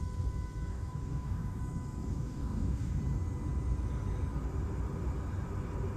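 Tram running on the line, heard from inside the car: a steady low rumble of wheels and running gear, slightly louder later on. A faint steady whine fades out about one and a half seconds in.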